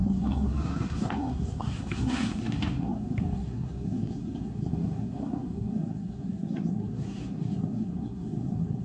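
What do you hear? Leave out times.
Abyssinian kitten purring softly and steadily in a low, evenly pulsing rhythm.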